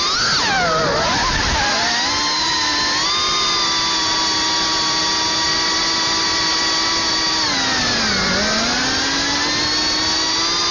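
FPV quadcopter's brushless motors and propellers whining as the throttle changes: the pitch holds steady for a few seconds, dips about eight seconds in and climbs back, then swoops up and down sharply near the end.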